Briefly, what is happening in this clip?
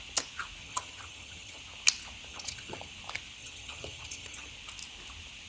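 A person chewing a Kit Kat, the chocolate-covered wafer giving faint, irregular crisp crunches throughout.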